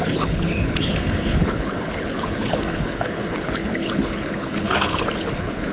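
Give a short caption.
Shallow lake water sloshing and lapping with small splashes and drips.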